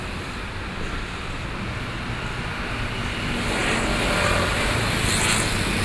Civic Blvd., Taipei City - Traffic Sound
Traffic Sound
Binaural recordings
Sony PCM D100+ Soundman OKM II
2 May 2014, 11:54